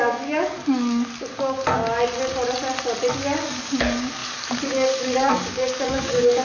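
Sliced onions sizzling as they sauté in oil in an aluminium pot, stirred with a wooden spoon that scrapes against the metal with wavering squeaky tones. A few sharp knocks sound as the spoon hits the pot.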